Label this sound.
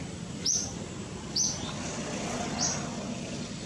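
bird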